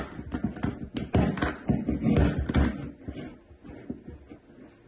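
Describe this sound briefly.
GAN Megaminx being turned one-handed: quick, irregular plastic clicking and clacking as its faces are twisted, with two short pauses.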